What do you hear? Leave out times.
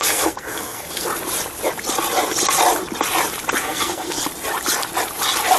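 Thick halwa mixture cooking in oil in an iron kadai, bubbling and crackling as an iron ladle stirs and scrapes it.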